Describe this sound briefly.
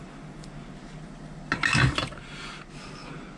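Scattered clicks and knocks of tools and the battery pack being handled on a workbench, two of them much louder, with a short rasping scrape a little later, over a low steady hum.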